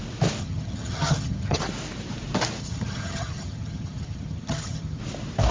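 Hands handling folded quilting fabric and packaging on a tabletop: a few soft rustles and light knocks, then a louder thump with a short clatter near the end.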